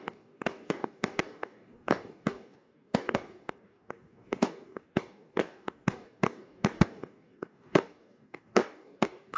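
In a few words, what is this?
fireworks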